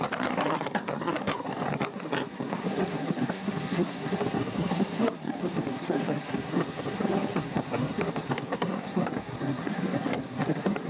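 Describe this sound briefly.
Motorboat engine running steadily at towing speed under heavy wind buffeting on the microphone, with the rush of the boat's wake.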